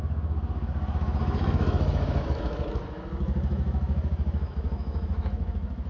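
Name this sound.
engine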